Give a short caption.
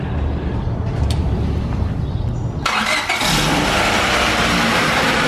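Honda Civic's four-cylinder engine cranking with a low steady rumble.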